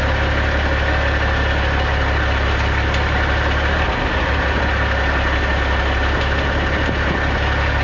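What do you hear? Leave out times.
The CAT C15 diesel of a 2006 Peterbilt 379 running steadily at low idle while the truck reverses slowly under light load.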